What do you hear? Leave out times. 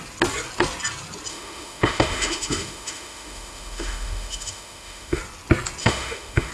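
Computer mouse clicks and keyboard keystrokes.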